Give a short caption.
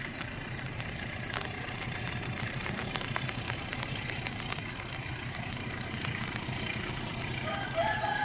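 Diesel-electric locomotive (CC 204) running at a distance as it approaches with a pulp train: a low, steady rumble that grows slightly louder.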